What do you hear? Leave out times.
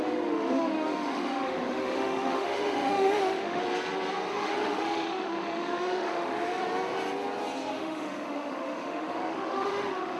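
Several Midwest Mod Lite dirt-track race cars' engines running together at racing speed. Their pitches rise and fall and overlap as the cars go around the oval.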